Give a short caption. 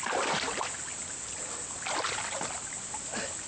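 Muddy water splashing and sloshing as a man heaves at a buffalo carcass in a shallow wallow, in a few separate surges.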